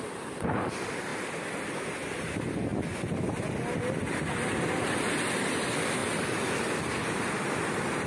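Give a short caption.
Heavy surf breaking and churning over rocks, a continuous wash of rushing water, with wind buffeting the microphone.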